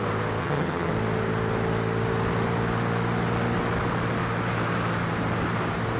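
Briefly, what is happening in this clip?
Yamaha Lagenda 115Fi's single-cylinder four-stroke engine running under way.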